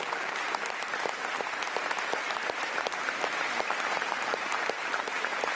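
Theatre audience applauding steadily: dense, continuous clapping from many hands.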